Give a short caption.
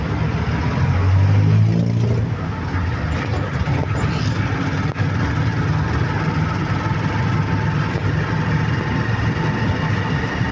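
A small vehicle running steadily as it drives along a street.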